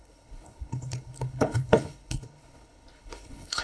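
Computer keyboard keys being typed, a handful of separate faint clicks spread over a few seconds, with a faint low hum under them in the middle.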